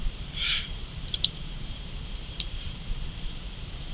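A few faint, sharp computer clicks, as from a mouse or keyboard, over a steady low hum of room and recording noise.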